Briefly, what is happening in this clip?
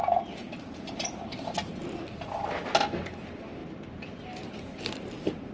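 Knife scraping and tapping against a cardboard box as the skin is cut off a raw fish fillet, with a few sharp clicks.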